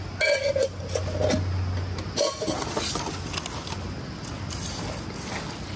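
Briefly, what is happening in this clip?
Kitchen utensils and dishes clinking and knocking.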